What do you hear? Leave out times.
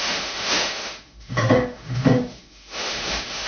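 Thin plastic carrier bag rustling and crinkling in several bursts as dried fish are taken out of it, with light knocks of handling.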